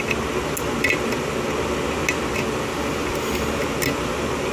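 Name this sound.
lock pick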